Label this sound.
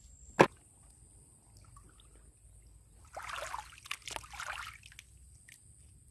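water splashing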